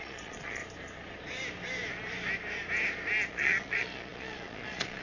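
Ducks quacking, a quick run of calls between about a second and a half and four seconds in, over the low steady hum of the parked car's idling engine.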